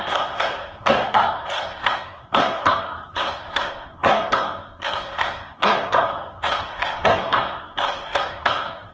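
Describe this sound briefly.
Nerf Zombiestrike Doominator pump-action blaster being fired again and again.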